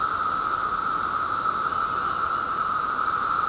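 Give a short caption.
Chorus of Brood X periodical cicadas: a steady, unbroken drone.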